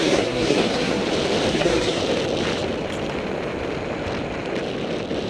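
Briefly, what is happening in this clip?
Wind rushing over a helmet-mounted camera's microphone on a fast mountain-bike descent, mixed with the rattle and frequent knocks of the bike and its tyres over a rough dirt trail.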